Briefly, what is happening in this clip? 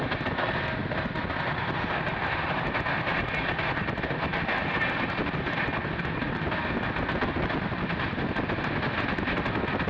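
Indian Railways express train running through a station at speed without stopping, heard at an open coach door: a loud, steady rush of wheels on rail and wind.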